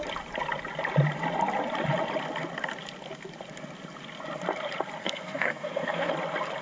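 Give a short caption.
Water sloshing and gurgling around an action camera's waterproof housing while snorkeling, with faint underwater hiss and clicks.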